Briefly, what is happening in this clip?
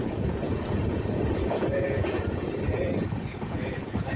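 Running noise of an Indian Railways express coach heard at its open door: a steady wheel-on-rail rumble with scattered sharp clicks.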